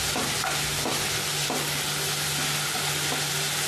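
Boiled drumstick (moringa) leaves sizzling in a nonstick kadai while a wooden spatula stirs them, with a steady hiss and a few irregular clicks of the spatula against the pan. The sizzle is the last moisture on the leaves cooking off before they fry.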